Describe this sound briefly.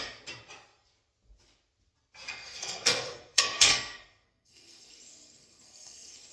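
Kitchen clatter.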